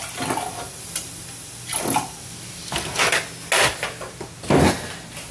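Milk poured from a plastic jug into a stainless steel steaming pitcher, faint and splashy, with a few light clicks and a knock near the end as things are handled on the counter.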